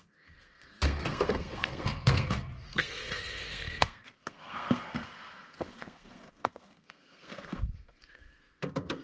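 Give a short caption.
Tools clattering and clicking as hands rummage through an open tool bag.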